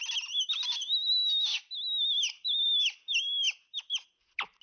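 Capuchin monkey giving a rapid run of high, whistle-like chirps, each call dropping in pitch at its end, broken by short pauses.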